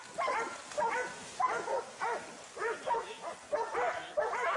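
Dogs barking rapidly and without a break, about three barks a second, as they hold a cornered wild boar at bay.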